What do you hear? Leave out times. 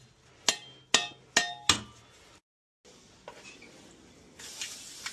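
Metal clinks and knocks, many with a brief ringing, as steel gas burner tubes of a Burnham Independence steam boiler are pulled from the burner tray and handled.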